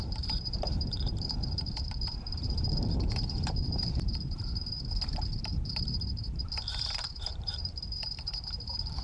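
Insects singing in a steady high drone over a low rumbling noise, with scattered clicks and handling sounds as a spinning reel is worked.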